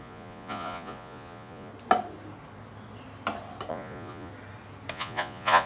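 Steel spoon and dish clinking against a non-stick pan as rasgullas are scooped out of the syrup: a scatter of separate clinks, the loudest about two seconds in and several close together near the end.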